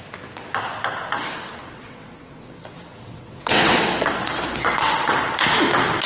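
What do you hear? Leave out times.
A plastic table tennis ball clicking off rubber-faced bats and the table in quick runs of hits, each hit ringing briefly.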